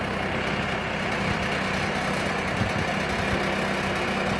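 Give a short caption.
Engine running steadily with an even hum.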